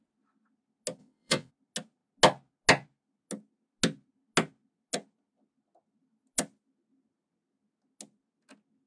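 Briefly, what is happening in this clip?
Small magnetic balls clicking as blocks of them are snapped onto each other: sharp, irregular clicks, singly and in quick clusters.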